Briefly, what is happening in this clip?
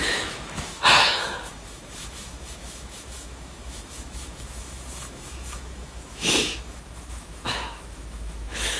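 A man's sighs and heavy breaths out, about five of them spread across the stretch, the sounds of someone deeply moved.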